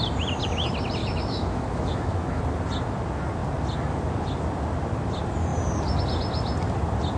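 A songbird singing: a phrase of fast trilled and sweeping notes at the start and a shorter phrase of quick repeated notes about six seconds in, with scattered single chirps between, over steady low background noise.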